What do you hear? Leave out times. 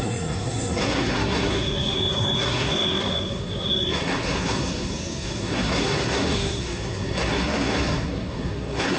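Loaded freight cars (covered hoppers) rolling past, their wheels clattering over the rail joints in a steady rhythm.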